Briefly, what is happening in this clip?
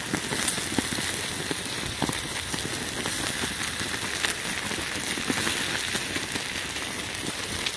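Water from a garden hose spraying onto the smouldering ashes and hot burnt cable, with a steady hiss and sizzle and scattered small crackles as the embers are quenched. It grows slightly quieter as the fire is put out.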